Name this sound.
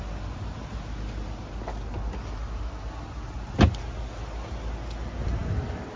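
car hatch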